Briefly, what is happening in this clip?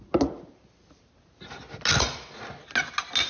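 Dishes and metal utensils clattering: a handful of separate knocks and scrapes.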